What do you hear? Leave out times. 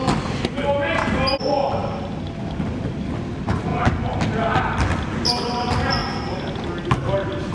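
Basketball bouncing on a hardwood gym floor, many irregularly spaced bounces, with voices talking underneath.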